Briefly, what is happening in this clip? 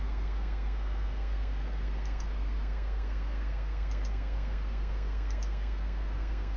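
Computer mouse clicks.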